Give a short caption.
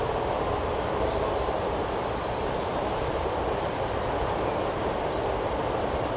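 Steady outdoor background rush with no breaks.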